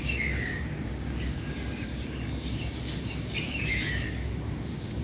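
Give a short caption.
Bird calling.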